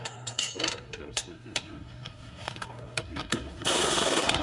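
Scattered metal clicks of hand tools on the Sprinter's front suspension, then about four seconds in an impact wrench starts hammering loudly in a rapid rattle, breaking loose the nut on a strut-to-knuckle bolt while a combination wrench holds the bolt head.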